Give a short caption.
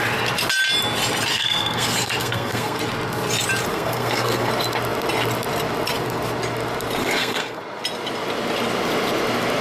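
Coal forge being lit: first a few light clicks and crackles of kindling.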